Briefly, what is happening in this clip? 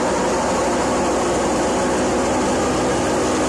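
Tractor engine running steadily under load as it drives a belt-powered wheat thresher, the thresher running with it in a loud, continuous machine noise.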